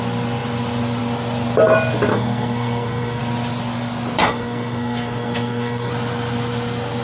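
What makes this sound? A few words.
cookware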